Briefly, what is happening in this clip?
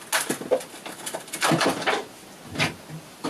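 Paper and craft tools being handled on a tabletop: scattered taps, clicks and rustles.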